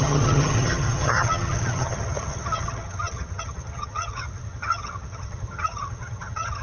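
A flock of white domestic fowl calling in a string of short, repeated calls, with one louder rising call about one and a half seconds in. Underneath is the steady low running of a utility vehicle's engine.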